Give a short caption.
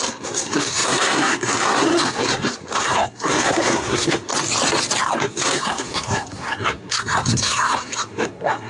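Freezer frost being bitten and chewed close to the microphone.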